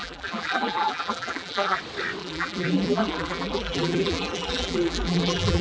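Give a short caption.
Domestic geese and ducks calling in a farmyard.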